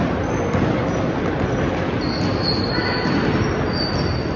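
Youth basketball game in a gym: a ball bouncing on the court and short, high sneaker squeaks over a steady hubbub of spectators and players echoing in the hall. The squeaks come mostly in the second half.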